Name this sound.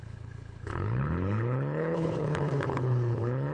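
car exhaust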